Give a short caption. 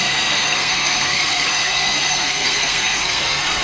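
Sawmill band saw running steadily as boards of red meranti are fed through the blade.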